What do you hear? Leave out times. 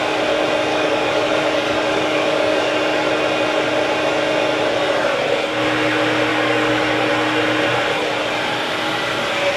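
Hand-held hair dryer blowing steadily during a round-brush blow dry, its motor hum shifting slightly in pitch now and then.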